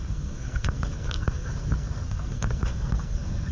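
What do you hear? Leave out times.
Low rumbling noise on an outdoor microphone, with a dozen or so irregular sharp clicks and pops scattered through it.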